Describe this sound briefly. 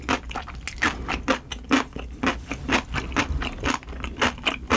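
Fast-forwarded close-up eating sounds of spicy cold buckwheat noodles and grilled oxtail.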